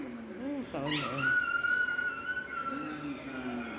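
People talking, with a high, steady whine that sweeps up sharply about a second in and then holds one pitch for nearly three seconds.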